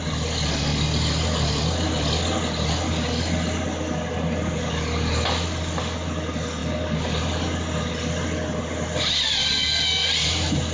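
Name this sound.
forestry harvester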